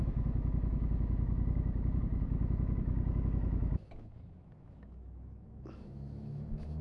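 Motorcycle engine running steadily with a dense, even firing pulse. About halfway through it cuts off abruptly and gives way to a much quieter low hum with shifting tones.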